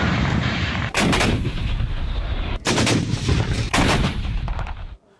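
Gunfire and explosions: a few sharp reports over a constant rumble, cutting off abruptly shortly before the end.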